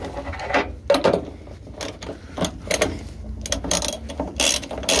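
Hand ratchet clicking in short, uneven strokes as a socket tightens the nut on a transmission mount.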